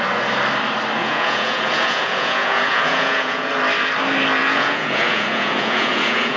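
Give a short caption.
A pack of dirt-track stock cars racing, several engines running hard together, their notes rising and falling as the cars go through the turns.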